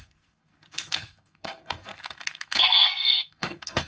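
Hard plastic toy parts clicking and clacking under handling, with a short scrape about three seconds in, as a plastic Ninja Shuriken star is worked loose and lifted off the centre of a toy shuriken weapon.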